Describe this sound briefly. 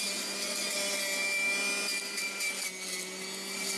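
Electric juicer motor running steadily as vegetables are pushed through, with scattered crunching as pieces are shredded. The motor's hum shifts slightly in pitch a few times as it takes the load.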